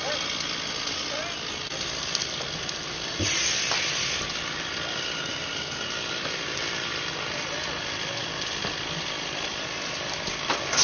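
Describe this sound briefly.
Steady rumble of a house-fire scene: fire apparatus running and the fire burning, with faint voices.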